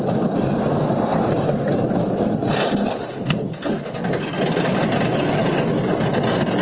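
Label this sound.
roller coaster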